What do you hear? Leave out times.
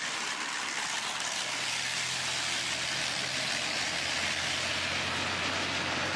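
Car driving fast along a road: a steady rush of wind and road noise over the engine.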